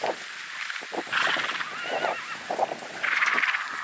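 A wild mustang whinnies once, a short wavering call about two seconds in, among rustling and soft thumps close to the microphone.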